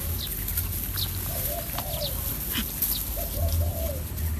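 Birds calling: a short, low cooing call of a few notes about one and a half seconds in and again about three and a half seconds in, with faint short high chirps in between.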